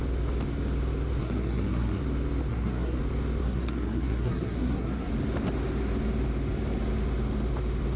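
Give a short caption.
Motorcycle engine running steadily at cruising speed, with wind and road noise rushing over the low-mounted camera.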